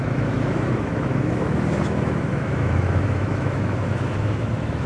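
Motorcycle engine running steadily at low riding speed, a low drone under a constant haze of wind and road noise on the bike-mounted microphone.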